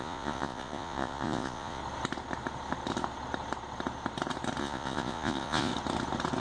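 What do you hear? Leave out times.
Steady drone of a fire engine running at a working house fire, with dense crackling from the burning structure throughout.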